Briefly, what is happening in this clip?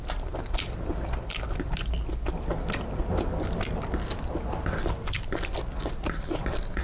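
A person chewing mouthfuls of food, with many sharp, irregular crunches and clicks.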